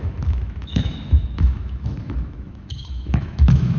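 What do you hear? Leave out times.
Futsal ball being passed and kicked on a sports hall floor: a series of sharp thuds from kicks and bounces.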